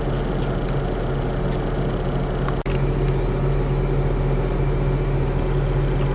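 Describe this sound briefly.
Steady low mechanical hum from a running machine, constant in pitch.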